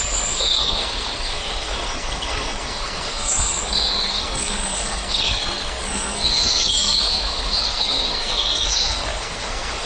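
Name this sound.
bird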